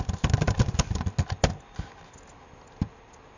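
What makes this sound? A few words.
handling noise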